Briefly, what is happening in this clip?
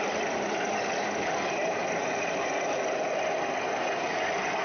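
1/16-scale radio-controlled model tanks running, a steady engine-like drone without a break.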